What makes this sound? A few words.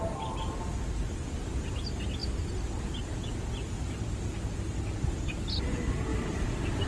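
bird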